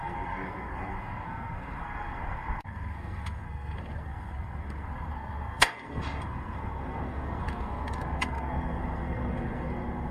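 A single shotgun shot about five and a half seconds in, a sharp crack over a steady background rumble. Near the end a short low hum starts abruptly.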